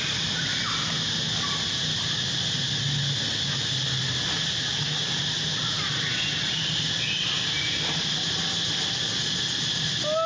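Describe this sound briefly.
Insects droning steadily in forest.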